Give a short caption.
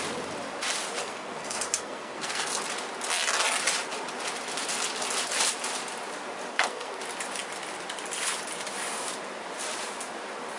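Black plastic parcel bags and bubble wrap crinkling and rustling in irregular bursts as they are handled and pulled apart.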